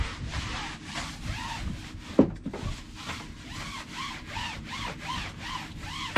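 Wash brush scrubbing the boat's deck in quick back-and-forth strokes, about two a second, with two sharp knocks.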